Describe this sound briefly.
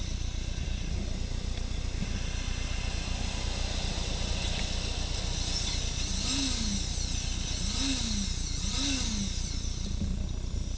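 Steady low engine rumble from motorcycles and road traffic.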